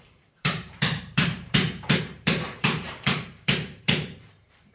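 Hammer blows struck against a wall in a steady series, about three a second, some ten strikes starting under a second in and stopping about four seconds in.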